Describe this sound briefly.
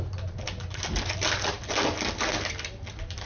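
Foil trading-card packs being torn open and crinkled, with cards being handled, in three spells of crackling rustle and a few sharp clicks in between. A low steady hum runs underneath.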